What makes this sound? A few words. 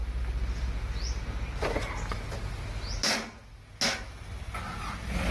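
excavator engine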